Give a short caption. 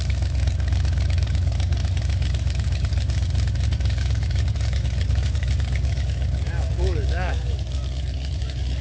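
Hot-rodded 1928 Dodge with an exposed engine and open zoomie headers, running with a deep, steady low rumble as it drives off.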